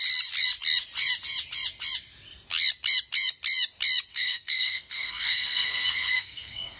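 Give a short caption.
A flock of sun conures calling: rapid runs of short, high-pitched calls that come thick and fast in bursts, with a few brief lulls.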